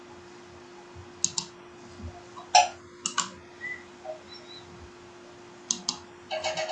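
A few sharp, short clicks, mostly in pairs, over a faint steady hum; near the end a brief pitched sound begins.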